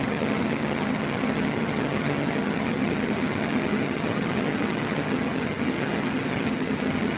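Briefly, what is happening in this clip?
Two-unit EN57 electric multiple unit accelerating past along the platform: a continuous rumble of wheels and traction motors, with a faint low hum that shifts in pitch as the carriages go by.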